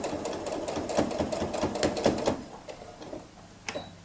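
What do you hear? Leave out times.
Domestic sewing machine stitching at a steady pace, a fast, even clicking of the needle as it top-stitches a rolled hem in lightweight poly poplin fabric.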